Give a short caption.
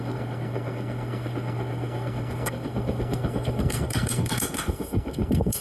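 A 42-inch Littleton two-blade ceiling fan running, its motor humming steadily and low.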